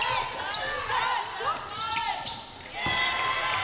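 Live basketball game sound on a hardwood court: many short, sharp sneaker squeaks, with a basketball bouncing and some knocks. Voices call out in the background.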